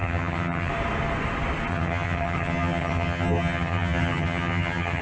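Electric suburban multiple-unit train running past on the track: a steady low rumble with a few faint held tones from its traction equipment. A single low thump comes about three and a half seconds in.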